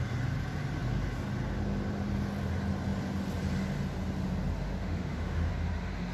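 A steady low mechanical hum with an even background noise over it, running unchanged throughout.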